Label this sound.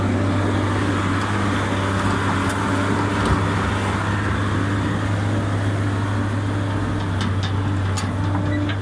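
excavator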